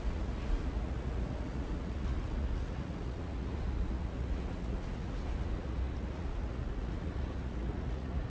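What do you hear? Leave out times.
Choppy river water washing steadily against a pier, with wind blowing on the microphone throughout.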